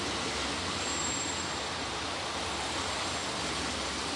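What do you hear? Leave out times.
JR Kyushu KiHa 185 diesel railcar moving through the station close by: a steady low engine drone under the wider noise of wheels on rail.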